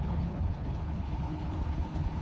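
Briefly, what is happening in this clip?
Single-deck bus driving, heard from inside the passenger cabin.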